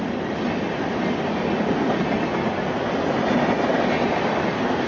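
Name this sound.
train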